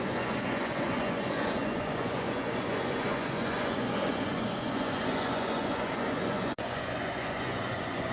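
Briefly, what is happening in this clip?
Emperor crab meat searing on a hot griddle: loud, steady sizzling and hissing.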